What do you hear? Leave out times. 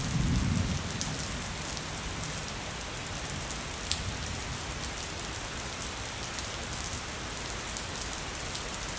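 Steady rain falling on a hard surface.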